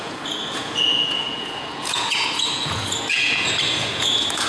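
Badminton players' shoes squeaking on the hall's wooden court floor, with sharp racket hits on the shuttlecock starting about two seconds in as play gets going, in a large echoing hall.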